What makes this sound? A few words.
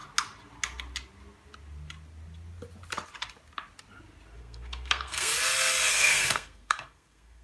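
drill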